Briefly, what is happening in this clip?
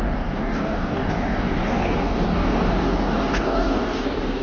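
A passing vehicle.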